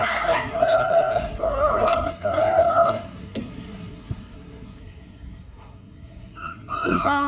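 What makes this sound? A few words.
dog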